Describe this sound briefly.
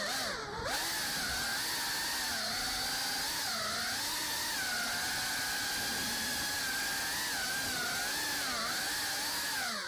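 FPV quadcopter's motors and propellers whining loudly, heard close up from on board.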